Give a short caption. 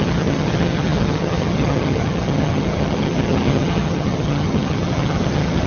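Steady rush of ocean surf breaking on a sandy beach, mixed with wind.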